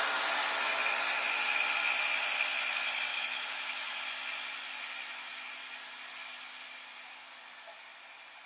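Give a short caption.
Red regional trains passing close by on the track and moving off.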